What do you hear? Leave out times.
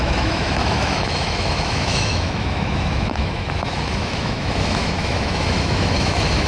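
Street trams running on their rails, with scattered sharp clicks along the way.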